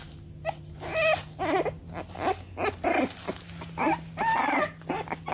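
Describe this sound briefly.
French bulldog puppy whimpering.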